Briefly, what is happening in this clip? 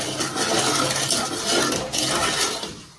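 Sugar syrup being made in an aluminium pot.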